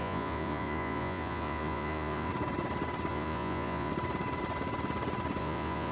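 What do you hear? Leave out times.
Steady whirring of an aircraft's rotors and engine with a constant high whine, heard from aboard the aircraft.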